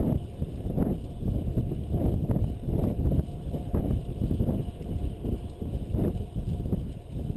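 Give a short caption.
Wind rushing over a GoPro camera's microphone on a fixed-gear racing bicycle at speed: a loud, low rumble that gusts unevenly.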